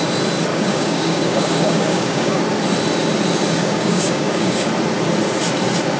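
Laser cutting machine running as it cuts leather: a steady rushing hiss of air-assist and extraction, with a faint high whine that comes and goes.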